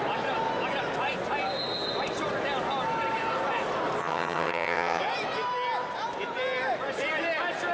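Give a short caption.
Many voices shouting and calling out over one another across a large arena: spectators and matside coaches yelling during a wrestling bout.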